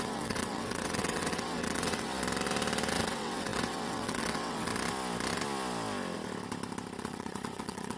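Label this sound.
chainsaw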